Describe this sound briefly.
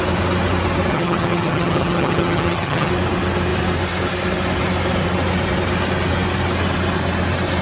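Kubota DC-108X combine harvester's diesel engine running steadily, a constant low drone that holds level throughout.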